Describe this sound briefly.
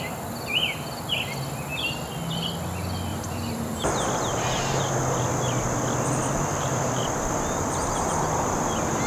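Field insect chorus of crickets and katydids.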